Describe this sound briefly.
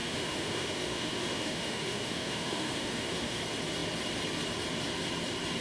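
Sawmill band saw running and cutting through a squared log: a loud, steady whine and hiss with a constant high tone.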